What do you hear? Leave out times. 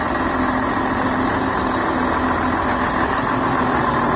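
Leyland OPD2/1 double-decker bus's six-cylinder diesel engine pulling away and approaching.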